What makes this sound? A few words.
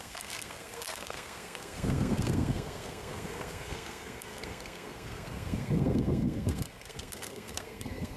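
wind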